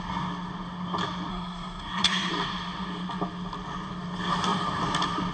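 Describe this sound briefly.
Ice hockey play close to the goal: skates scraping the ice and sticks and puck clacking.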